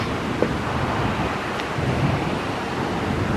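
Wind on the microphone: a steady, even rush of outdoor noise with no distinct events.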